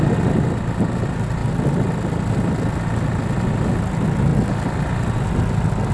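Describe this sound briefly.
A vehicle's engine runs steadily while driving, its low hum shifting slightly in pitch with speed, over a hiss of road and wind noise.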